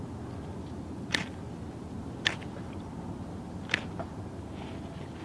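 Ferrocerium fire-starter rod on a survival bracelet struck with its scraper three times, about a second and a half apart, each a short sharp rasp.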